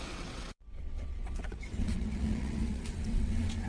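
Off-road vehicle engine running. The sound cuts out abruptly for a moment under a second in, then about two seconds in grows louder and settles into a steady low hum.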